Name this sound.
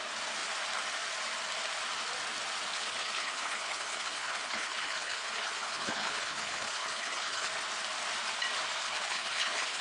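frying food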